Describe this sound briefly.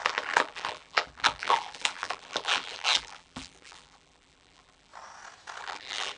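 Scissors cutting a paper template.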